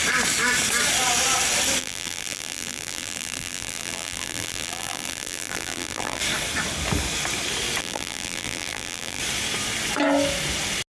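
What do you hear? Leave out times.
Fish and sponge-gourd curry sizzling and bubbling in an aluminium pot over a wood fire just after water has been added, with a spatula stirring it; the sizzle slowly dies down.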